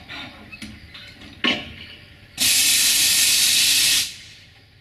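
A loud burst of compressed air hissing out of a 060-DA (LDE2100) diesel locomotive's air system for under two seconds, then stopping fairly abruptly. A single sharp knock comes shortly before it.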